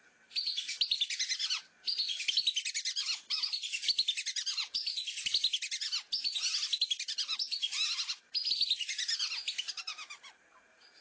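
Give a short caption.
Whistling duck calls played back as a hunting lure.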